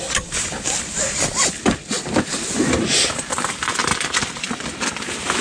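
Rustling with scattered short clicks and taps as gear is handled.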